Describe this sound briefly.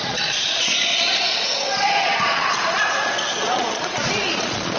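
A basketball bouncing on a gym floor during play, among many voices calling and chattering across a large indoor gym hall.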